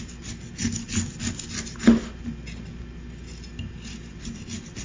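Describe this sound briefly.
Chef's knife shaving the spiny skin off a chayote squash in strips: a rasping scrape in repeated strokes. A sharp knock ends several of the strokes.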